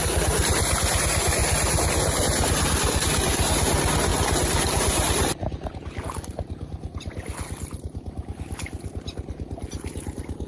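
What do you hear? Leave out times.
Water gushing from a tubewell outlet pipe and splashing over a shoe and into a ditch, over the rapid, steady thudding pulse of the pump engine.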